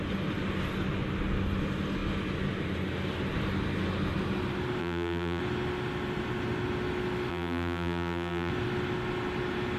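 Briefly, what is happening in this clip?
John Deere 9500i self-propelled forage harvester running steadily with a low drone while chopping corn.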